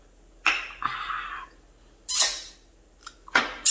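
Mouth sounds of drinking ginger ale through a straw: a sharp lip smack followed by a short hissy sip, a second louder smack, and a quick cluster of breathy smacks near the end.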